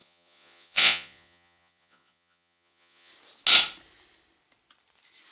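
A faint knock right at the start, then two single hammer blows on steel, about a second in and again nearly three seconds later. Each is a sharp clank with a short metallic ring, struck on a punch set on a hot steel disc at the anvil.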